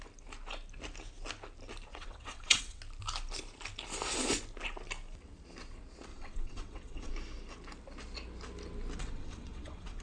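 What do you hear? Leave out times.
A person eating tandoori sole fish by hand: soft chewing and biting.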